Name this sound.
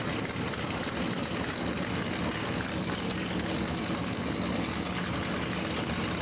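dragster engine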